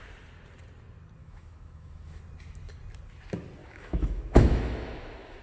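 A car door, the driver's door of a 2021 Toyota Highlander Hybrid, is shut with one heavy thump about three-quarters of the way in, after a couple of lighter knocks. A low steady hum sits underneath.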